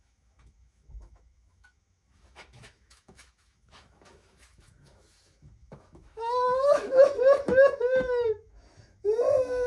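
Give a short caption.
A person wailing and sobbing in pretend distress.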